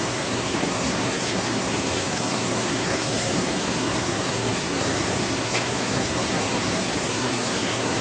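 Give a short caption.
Steady, even hiss of outdoor background noise.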